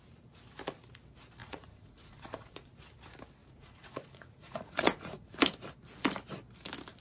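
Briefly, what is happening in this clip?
Thick tan slime worked by hand, poked, stretched and pressed, giving off sharp crackling pops and clicks in quick clusters with quieter gaps between.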